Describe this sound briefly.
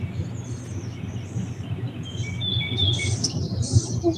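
Played-back field recording of wild birds.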